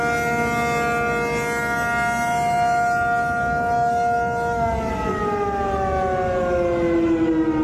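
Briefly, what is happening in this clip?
Tornado warning sirens sounding a steady chord-like tone.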